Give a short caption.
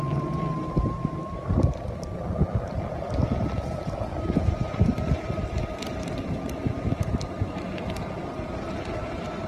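Airwheel electric self-balancing unicycle riding on asphalt: a steady high whine from the hub motor, its pitch drifting slightly up and down with speed, over tyre rumble and wind buffeting the microphone. A few brief knocks come through.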